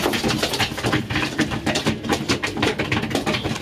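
Young racing pigeons pecking grain from a plastic trough feeder: a rapid, irregular patter of clicks and taps, with wings flapping as they jostle. A low steady hum runs underneath.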